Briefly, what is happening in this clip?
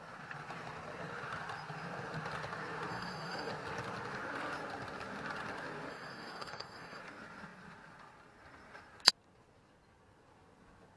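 Bachmann OO gauge model Virgin diesel unit running along the layout track: a steady motor whir and wheel rattle with many small clicks.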